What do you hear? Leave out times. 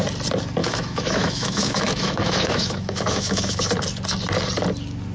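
A stiff plastic scrub brush scrubs wet rock specimens in a plastic tub of water and baking soda, neutralising the muriatic acid left on them. It makes irregular scratchy scraping with small clicks and knocks, over a steady low hum.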